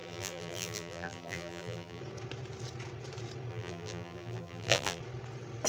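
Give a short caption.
Eggs knocked against the rim of a ceramic bowl and cracked open: a few sharp knocks.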